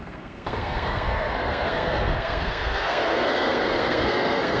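Steam jetting from a volcanic fumarole: a loud, steady hissing rush that cuts in abruptly about two-thirds of a second in.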